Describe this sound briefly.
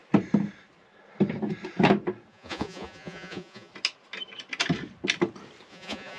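Wooden companionway steps being set back into their slots by hand: a run of wooden knocks and clunks with sharper clicks.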